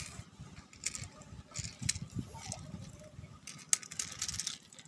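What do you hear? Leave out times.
Hands working a small metal fishing lure and line free of a landed fish: scattered clicks, light metallic rattles and rustling, with dull bumps of handling throughout.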